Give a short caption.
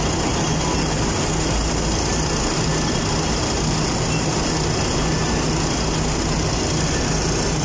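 Steady street traffic noise with a vehicle engine idling close by, heard as a low, steady hum.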